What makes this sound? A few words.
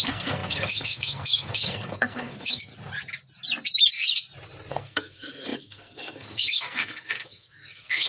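lovebird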